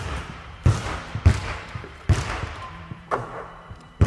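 Basketballs bouncing on a hardwood gym floor: about six heavy thuds at uneven intervals, each ringing out with the hall's echo.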